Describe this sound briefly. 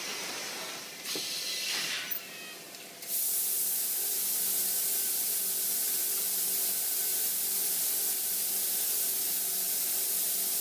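Blister vacuum forming machine running with a steady mechanical hum and long stretches of loud air hiss.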